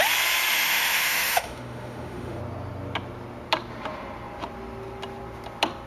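Electric drill/driver motor running twice, each run about a second and a half: it spins up with a quickly rising whine, then holds a steady whir. It is backing thread-forming screws out of the holes they threaded in a metal plate.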